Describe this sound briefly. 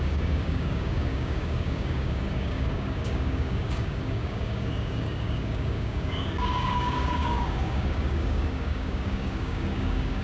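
Steady low rumble of road traffic.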